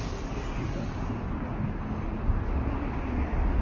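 Busy city street traffic: a steady rumble of passing cars, with a burst of hiss in the first second or so.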